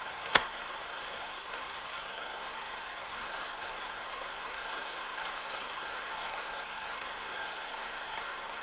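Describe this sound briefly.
A steady mechanical hum with hiss.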